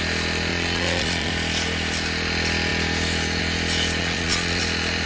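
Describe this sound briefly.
Brush cutter's small engine running steadily at low throttle while cutting grass.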